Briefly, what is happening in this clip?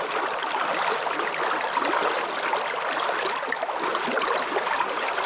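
River water flowing: a steady, unbroken rush full of small splashes and trickles.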